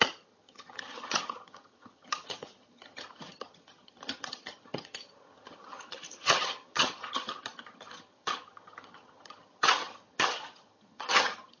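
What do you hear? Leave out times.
High-heeled shoes stepping among plastic toys on a hard floor: irregular clacks, knocks and crunching clatter as the toys are kicked about and crushed underfoot.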